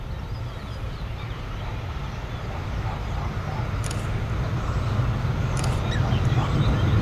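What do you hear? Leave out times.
Steam locomotive 625 100, an Italian FS class 625, approaching with a low rumble that grows steadily louder.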